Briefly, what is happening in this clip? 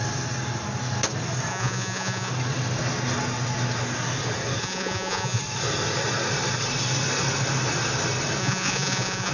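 Gas welding torch flame hissing steadily while a car's exhaust silencer is welded, over a constant low mechanical hum.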